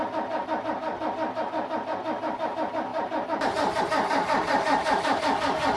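Case IH Magnum 305 tractor's diesel engine turning over under the starter with an even, rhythmic pulsing, which gets harsher about three seconds in and dies away near the end.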